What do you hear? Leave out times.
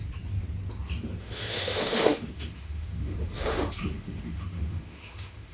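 People eating seafood stew: slurping and chewing.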